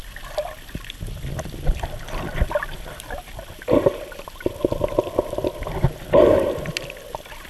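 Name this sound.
water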